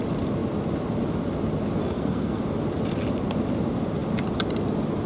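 Steady low outdoor rumble, with a few faint crisp clicks about three and four and a half seconds in from two cats crunching dry kibble.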